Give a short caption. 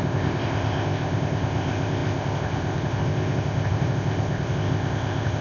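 New Holland 1545 combine harvester's engine and machinery running steadily while it harvests rice. A constant low hum with a steady higher tone above it, holding at one level throughout.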